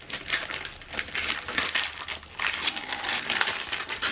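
Gift wrapping paper crinkling and rustling in a run of irregular crackles as a present is pulled open by hand.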